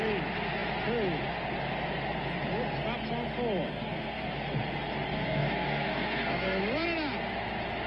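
Arena crowd cheering steadily as the game clock runs out, with single shouts and whoops rising and falling above the din. A low hum from the old broadcast audio runs underneath.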